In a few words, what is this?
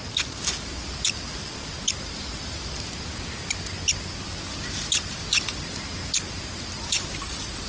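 clicks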